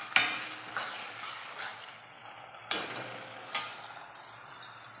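Metal cooking utensils knocking and clinking against a metal kadhai, about five sharp strikes with short ringing in the first four seconds, over the faint sizzle of the curry in the pan.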